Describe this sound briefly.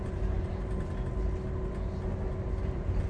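Volvo B7TL double-decker bus heard from inside the saloon while under way.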